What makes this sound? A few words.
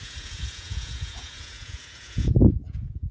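spray can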